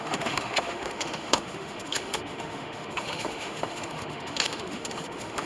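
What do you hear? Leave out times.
Scattered knocks and clicks of tools, wooden blocks and clamp parts being handled against a steel clamping beam and a piano soundboard during gluing, over a steady low hum.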